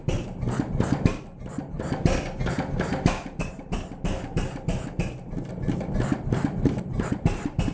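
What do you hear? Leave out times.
Cérès M1K series 2 stationary engine from about 1924, a 6 hp vertical single-cylinder, running with a rapid, regular mechanical clatter over a steady low hum.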